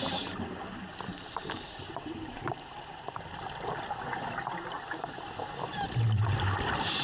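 Underwater sound of a scuba diver: a steady muffled hiss with scattered small clicks. About six seconds in comes a louder rush of exhaled bubbles from the regulator.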